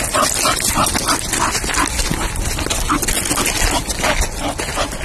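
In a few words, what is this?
footsteps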